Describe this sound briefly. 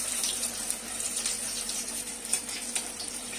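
Paneer-stuffed bread balls deep-frying in hot oil in a steel kadhai: a steady sizzle with scattered small pops and crackles.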